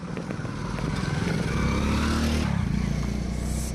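A small motorcycle engine riding past close by, growing louder to a peak about two and a half seconds in and then fading away.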